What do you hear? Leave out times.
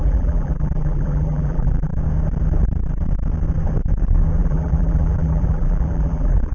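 Steady in-cabin road noise from a car driving on a wet highway, picked up by a dashcam: a continuous low engine and tyre drone under an even hiss.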